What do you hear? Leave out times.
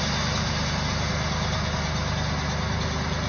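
Gasoline V8 (International MV-404) of a 1976 International Loadstar 1700 grain truck, running steadily while its hydraulic hoist tilts the dump bed.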